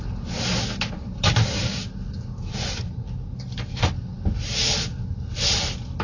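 Broom bristles sweeping a bare wooden van floor: short swishes about once a second, with a few light knocks in between.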